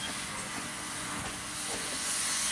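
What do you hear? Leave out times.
Bluebird diesel railcar running past at low speed over curved track and points: the diesel engine hums steadily while the wheels squeal high on the curves.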